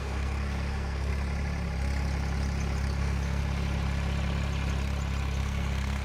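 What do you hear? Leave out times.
Force Orchard mini tractor's diesel engine running steadily under load as it pulls a rotary tiller through a flooded, muddy field.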